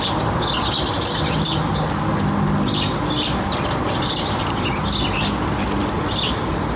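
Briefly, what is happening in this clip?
Small songbirds giving short, repeated chirps, scattered throughout, over a low steady hum.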